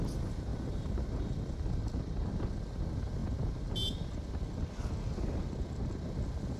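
Motorcycle riding along a street: a steady low rumble of engine and wind on the microphone, with one short horn toot about four seconds in.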